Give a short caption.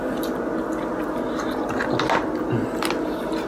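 A person chewing food.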